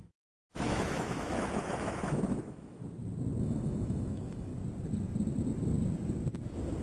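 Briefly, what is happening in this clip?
Thunder rumbling low and long in a storm, swelling and fading, with rain or wind hiss.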